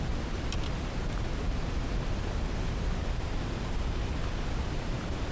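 Wind buffeting the camera's microphone: a continuous low rushing that rises and falls. A faint click or two come about a second in, as a crankbait is worked free of a bass's mouth.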